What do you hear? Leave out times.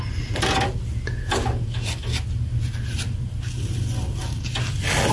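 Gloved hands handling small brass flare fittings: a few short rustles and scrapes with small metallic clicks, over a low steady hum.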